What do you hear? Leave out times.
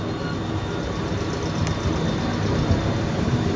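JR West 105 series DC electric train pulling away from the platform, its motors and wheels on the rails making a steady low rumble as it moves off.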